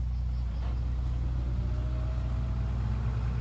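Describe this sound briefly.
Heavy construction machine's diesel engine running steadily.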